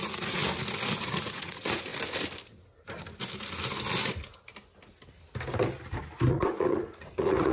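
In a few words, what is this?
plastic packaging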